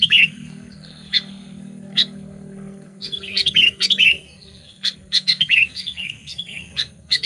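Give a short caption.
Sooty-headed bulbul singing.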